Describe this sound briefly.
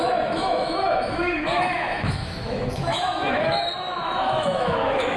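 Basketball game sounds in a gym: a basketball bouncing on the hardwood floor amid the calls of players and spectators, all echoing in the large hall.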